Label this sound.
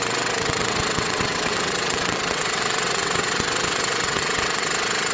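impact wrench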